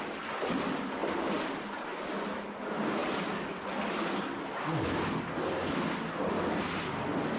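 Water sloshing and splashing as people wade through a flooded mine tunnel, in a steady rhythm of strides, roughly one every half second or so.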